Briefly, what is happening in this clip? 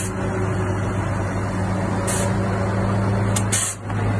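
Heavy truck's diesel engine idling with a steady low hum.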